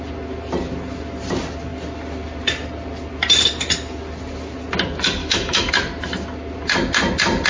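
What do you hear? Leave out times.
Metal clicks and clinks of brake pads and their shims being handled and seated in a front disc brake caliper.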